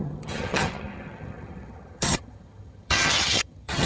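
Edited-in time-travel effect sounds: a sharp click, then short bursts of harsh, static-like noise that switch on and off abruptly, the longest lasting about half a second near the end.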